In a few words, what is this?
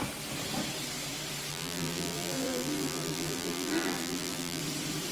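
hiss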